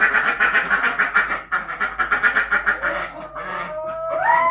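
Poultry in the coop calling in a fast, loud run of quack-like calls for about three and a half seconds, followed by a drawn-out rising call near the end.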